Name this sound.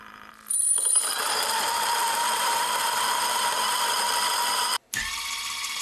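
coffee grinder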